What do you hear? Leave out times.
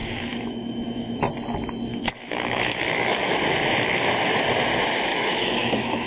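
Small electric drill running with a thin pilot bit, drilling pilot holes for the servo mounting screws.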